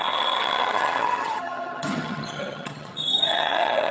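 Players and spectators shouting in a gymnasium during a volleyball match, with a couple of sharp knocks of the ball striking the hardwood floor in the middle.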